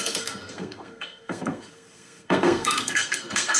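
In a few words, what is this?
metal tool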